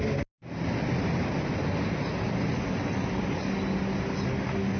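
Steady city street noise of road traffic, a constant rushing hum, after a brief cut to silence about half a second in.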